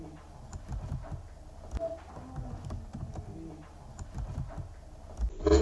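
Scattered soft keyboard typing clicks over a low room rumble, then a sudden louder, muffled burst about a second before the end.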